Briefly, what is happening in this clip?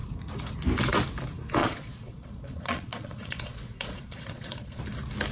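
Rustling and crinkling of a mailing package being handled and opened, with a few sharp clicks and taps.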